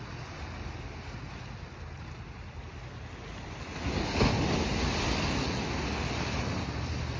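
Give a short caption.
Sea waves washing against a rocky shore.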